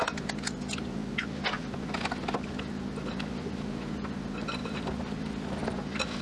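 Wire whisk stirring thick, warm chocolate batter in a glass bowl: wet stirring with scattered light clicks and taps of the wires against the glass, over a steady low hum.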